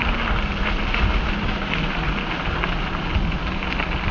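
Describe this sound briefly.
Bicycle tyres rolling over a rough path, a steady crackling hiss with scattered small ticks, with wind noise on the microphone.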